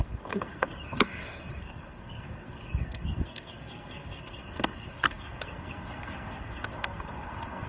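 Scattered clicks and knocks of hands and a small tool working on a car's plastic door trim, with a thump at the start. Behind them a bird sings, a few falling sweeps and then a fast trill of short falling notes, about five a second.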